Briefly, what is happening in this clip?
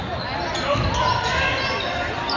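A basketball being dribbled and bounced on a hardwood gym floor during play, the bounces echoing in the large gym, amid players' and spectators' voices.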